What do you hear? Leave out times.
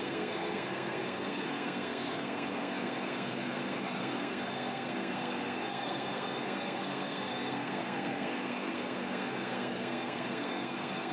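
Steady machine hum and air rush of a semiconductor fab cleanroom: air-handling fans and process equipment running continuously, a few steady hums and a thin high whine over an even whoosh of moving air.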